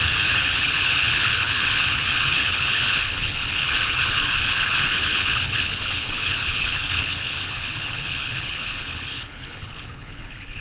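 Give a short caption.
Dirt bike engine running at a steady cruise, heard from a helmet-mounted camera with a constant rush of wind.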